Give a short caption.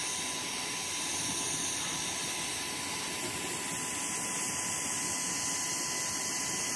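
Vacuum cleaner running steadily with a high whine as its nozzle sucks loose rust and dust off a rusty comb binding machine.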